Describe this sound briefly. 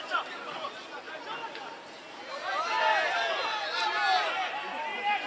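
Several voices talking over one another, words indistinct.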